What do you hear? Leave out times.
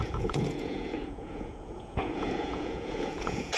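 Airsoft guns firing rapid full-auto bursts, three of them.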